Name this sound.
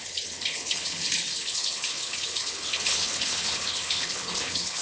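hose water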